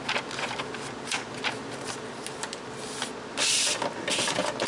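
Paper and cardstock being handled: rustling and small clicks as planner pages and a scrapbook-paper envelope are moved, a short sliding swish about three and a half seconds in, and a sharp click just before the end.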